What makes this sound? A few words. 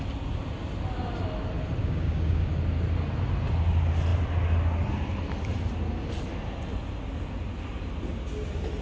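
vehicle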